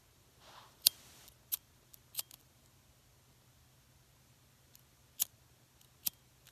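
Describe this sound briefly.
A sheet of paper burning in the hand, giving about seven sharp, irregular crackling snaps over a faint hiss and soft rustling.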